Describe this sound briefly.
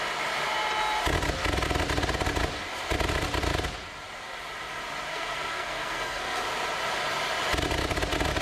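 ČSD class 423 steam tank locomotive 423.0145 standing with steam hissing.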